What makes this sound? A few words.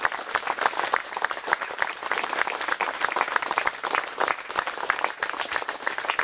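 applause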